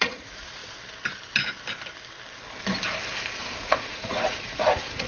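Meat and onions sizzling in a frying pan as a spoon stirs them, with a few sharp knocks of the spoon against the pan in the first two seconds. The sizzle grows louder about three seconds in.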